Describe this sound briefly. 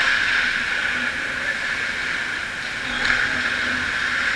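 Ice-arena ambience.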